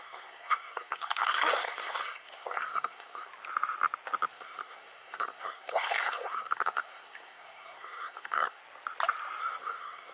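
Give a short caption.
Irregular water splashing and sloshing as a hooked largemouth bass is played at the surface and landed, with scattered knocks and handling sounds.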